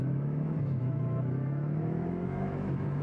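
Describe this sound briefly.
Yamaha MT-03's parallel-twin engine running under a rider at town speed, its pitch dipping and rising several times as the throttle opens and closes.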